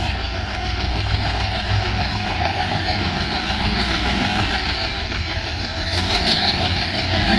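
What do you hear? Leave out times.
ALCO diesel-electric locomotive working hard under heavy throttle while hauling a passenger train. Its rhythmic engine throb grows steadily louder as it approaches.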